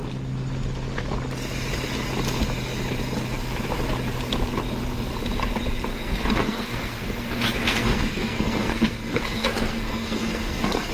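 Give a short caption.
YT Capra enduro mountain bike rolling down a rough, rocky single track: tyres crunching over gravel and rocks, with the bike's frame and parts clattering in constant small knocks and wind rushing over the microphone.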